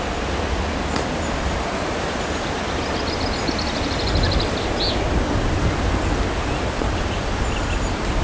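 Distant three-cylinder Peppercorn A1 steam locomotive 60163 Tornado working hard as it starts its train from a standstill up an incline, heard as a low rumble that grows louder during the second half. A small bird trills briefly a few seconds in.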